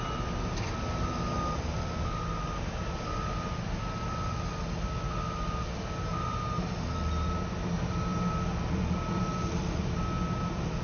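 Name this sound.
backup alarm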